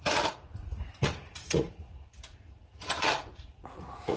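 Rifle shots on a shooting range: several sharp reports at uneven spacing, the loudest a little past two and a half seconds in.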